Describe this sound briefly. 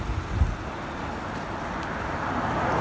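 Street traffic.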